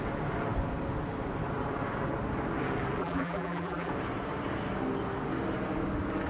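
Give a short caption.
Passenger train running across a railway bridge: a steady, even running noise throughout, with the general hum of city traffic beneath it.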